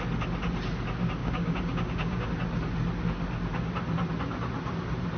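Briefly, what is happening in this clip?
Golden retriever panting rapidly and evenly, close to the microphone, over a steady low hum.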